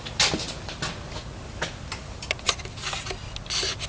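Handling noise: irregular light clicks and short rustles as the camera is moved and zoomed back from the target. No shot is fired.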